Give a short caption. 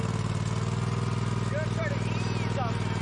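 Small engine of an off-road garden tractor running steadily.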